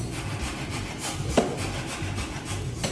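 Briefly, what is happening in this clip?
Repeated scraping strokes of a long-handled steel hand tool dragged along a red-hot steel bar on the anvil, rubbing the forge scale off.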